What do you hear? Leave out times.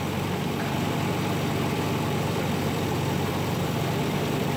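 JCB backhoe loader diesel engines idling steadily.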